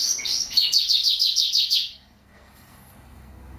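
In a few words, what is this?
canary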